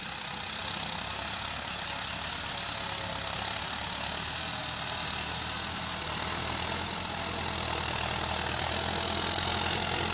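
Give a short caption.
Massey Ferguson diesel tractor engine working hard under load as it strains to pull a loaded earth trolley out of soft ground.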